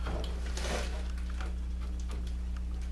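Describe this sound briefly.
Hands handling wiring and plastic switch connectors under a school bus dashboard: light clicks and rustling.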